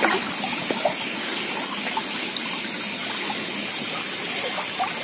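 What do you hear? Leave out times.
Shallow stream water trickling steadily over stones.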